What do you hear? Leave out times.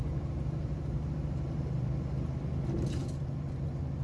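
Engine and road noise inside a vehicle cruising on a highway: a steady low drone.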